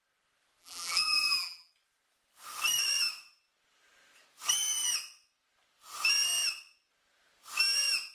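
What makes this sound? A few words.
grass whistle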